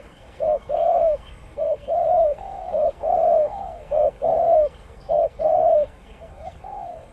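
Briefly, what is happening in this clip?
Spotted doves cooing.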